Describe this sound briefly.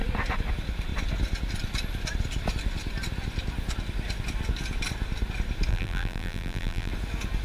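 Busy city street ambience: a low traffic rumble, voices of passing people, and many small clicks and taps of footsteps on pavement.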